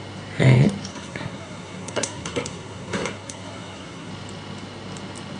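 Light clicks and taps of small plastic scale-model parts being handled and pressed together, the two halves of the coolant tank, with a brief louder sound about half a second in.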